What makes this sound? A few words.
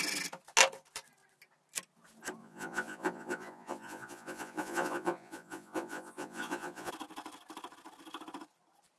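saw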